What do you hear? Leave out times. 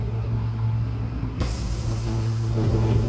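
Hankyu commuter train standing at a platform with a steady low hum.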